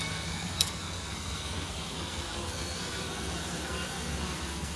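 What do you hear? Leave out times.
Steady low rumble of road traffic from the street.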